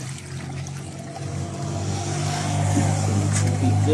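A motor vehicle's engine droning steadily and growing louder through the second half. At first there is a faint wash of water pouring into a plastic basin.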